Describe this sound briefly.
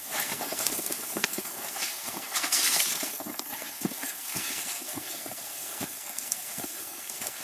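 Footsteps and scrub brushing and crackling as people push through dense gorse.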